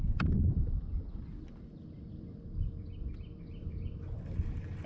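A short knock and rush just after the start, then low wind and water noise with a few faint bird chirps about three seconds in.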